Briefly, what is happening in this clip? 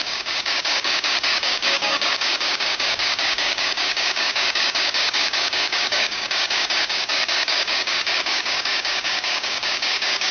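Spirit box sweeping through radio stations.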